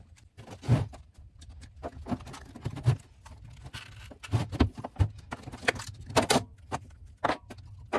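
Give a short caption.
Handling noise of plastic drain plumbing: clear vinyl tubing and a grey plastic tee fitting being picked up, knocked together and worked onto each other, giving a string of irregular clicks and knocks.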